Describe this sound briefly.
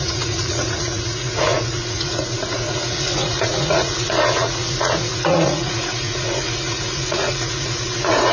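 Chopped bell peppers, onion, celery, garlic and shallots sizzling in hot olive oil in a stainless steel pot. Repeated short scrapes and knocks come from the vegetables being pushed off a plastic cutting board and stirred with a wooden spoon.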